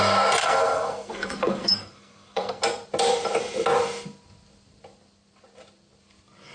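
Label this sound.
lathe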